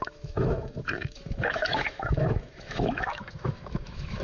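Seawater sloshing and gurgling over the camera as it moves in and out of the surface, in irregular surges.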